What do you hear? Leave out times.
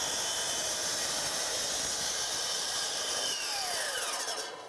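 A few knocks and clicks.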